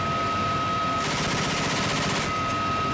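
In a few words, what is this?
machine gun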